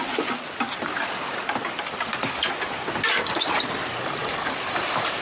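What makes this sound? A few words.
boat at sea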